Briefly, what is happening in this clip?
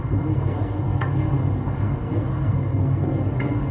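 Spatula scraping and knocking against a frying pan as food is scraped out onto a plate.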